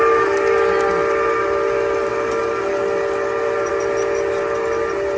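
Model train's sound system blowing a chime whistle: one long, steady chord of several notes held without a break.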